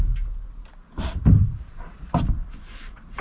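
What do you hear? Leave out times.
Dull, heavy wooden thumps as a green-lumber stud wall is knocked and nudged into position on a wooden floor.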